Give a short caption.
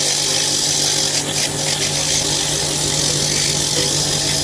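Electric motor spinning a wire wheel brush with a steady hum.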